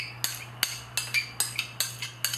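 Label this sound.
spoon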